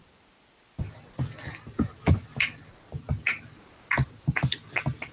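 Irregular, fairly faint clicks of computer keys being pressed, a few a second, starting after a short pause about a second in.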